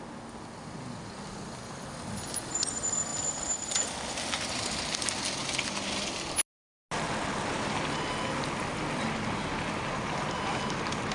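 Outdoor street traffic noise: a steady hiss of passing cars, with a brief high squeal about two to three seconds in. Halfway through the sound cuts out for a moment, then the steady traffic noise carries on.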